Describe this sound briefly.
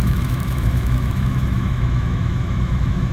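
A low, steady rumble that swells slightly.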